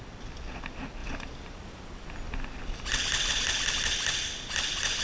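Airsoft electric rifle (a G&G TopTech M4) firing in several short rapid bursts of sharp clicks, about ten shots a second, starting about three seconds in.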